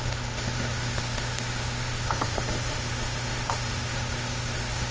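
Clicks from a computer mouse and keyboard: a quick cluster of clicks about two and a half seconds in and a single click a little later, over a steady low hum.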